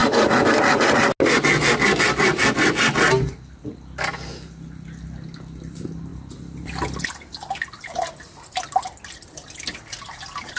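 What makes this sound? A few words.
hand saw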